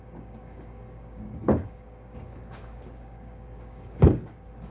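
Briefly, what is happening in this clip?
Irregular clunks and knocks as a small engine with its belt pulleys is shifted and set down into a fiberglass engine bay. There are about a dozen.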